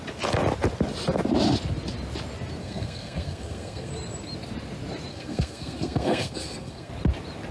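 Scattered knocks and rustling, with a quick run of them in the first two seconds and one sharp knock about seven seconds in.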